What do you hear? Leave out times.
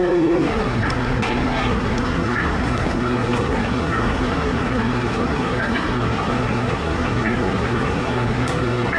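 Battered onion rings frying in hot oil in a skillet.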